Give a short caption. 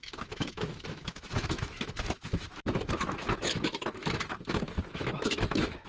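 Metal-framed shower enclosure being wrenched free from the wall and tray, its aluminium frame and panels rattling, knocking and scraping in a dense, irregular run of clatter as it tears away from the silicone that held it.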